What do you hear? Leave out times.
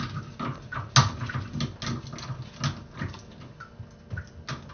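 Irregular metal clicks, knocks and scrapes of a hand-turned angle-stop puller being worked on a copper water-pipe stub.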